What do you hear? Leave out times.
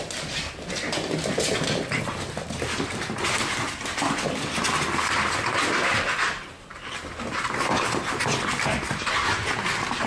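Two-month-old bichon frise puppies whimpering in short, scattered bursts while they play, with light clicks and scuffles from small paws on a tiled floor.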